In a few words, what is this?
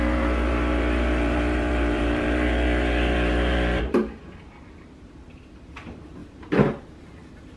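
espresso machine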